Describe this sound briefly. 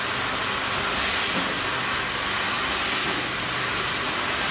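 Vertical packing machine and multihead weigher line running: a steady, loud mechanical noise dominated by hiss, with a faint hum underneath.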